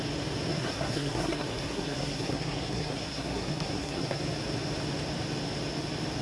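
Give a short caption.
A steady low mechanical hum over a constant background rush.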